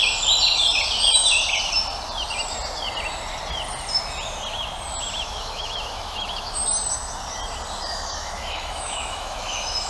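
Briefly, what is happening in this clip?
Many songbirds singing and chirping at once in a dense, overlapping chorus of short high calls and trills, over a steady background noise.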